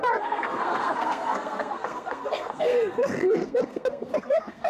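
Several people laughing while a man is tickled, with a young girl's giggling among them: a dense overlapping burst of laughter for about the first two seconds, then shorter laughs.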